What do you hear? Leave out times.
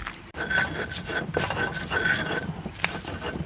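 A plastic seasoning sachet crinkling as it is emptied.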